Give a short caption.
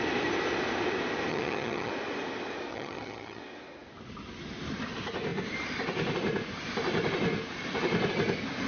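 Train running past on the track.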